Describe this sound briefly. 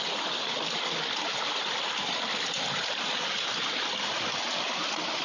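Water pouring from a gravity-feed pipe into a metal gold-sluice box and rushing down over its riffles: a steady splashing flow with a few faint clicks. The miner says too little water is coming through the setup.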